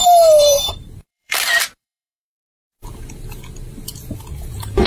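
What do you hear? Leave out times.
Border collie whining in short high squeaks, one sliding downward.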